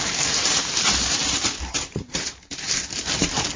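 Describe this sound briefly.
Paper sheet on a medical examination table crinkling irregularly as a baby shifts about on it, with a few short pauses.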